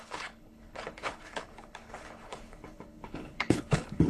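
Carded Hot Wheels die-cast cars being handled: irregular light clicks and rustles of plastic blister packs and cardboard backing cards, busier and louder near the end.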